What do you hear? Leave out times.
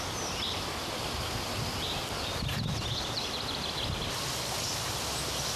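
Outdoor ambience: a steady rustle of leaves in the breeze, with small birds chirping now and then.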